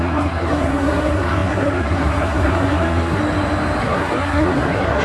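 DRS Class 68 diesel-electric locomotive with a Caterpillar V16 engine, running slowly as it approaches. It gives a steady engine drone with a constant hum over it.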